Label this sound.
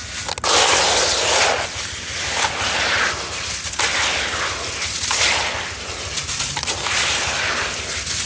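crumbling sand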